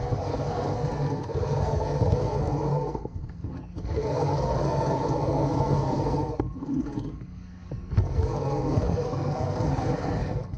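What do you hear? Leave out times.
Sun Joe MJ502M 20-inch manual reel mower pushed through short-cut Kentucky bluegrass, its spinning reel blades whirring as they cut.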